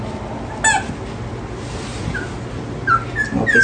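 Puppy whimpering as a littermate plays rough with it: one short high yelp about a second in, then a few brief high whimpers near the end.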